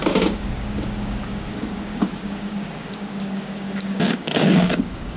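Maxmiles pannier bag being unzipped and opened: short rustles, scrapes and knocks of handling, the loudest about four and a half seconds in. A steady low hum runs underneath.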